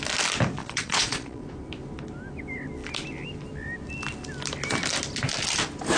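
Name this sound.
plastic bag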